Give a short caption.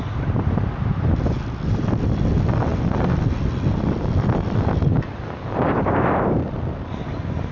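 Wind rushing over the microphone of a camera riding on a bicycle at speed, with a constant low rumble and knocks from the road.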